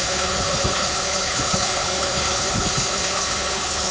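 A camera drone hovering overhead, its propellers giving a steady whine of several held tones, with wind rumble on the microphone.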